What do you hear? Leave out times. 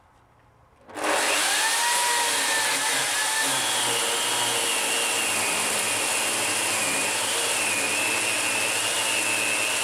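Power saw on a pole-scarfing rig cutting through a timber pole.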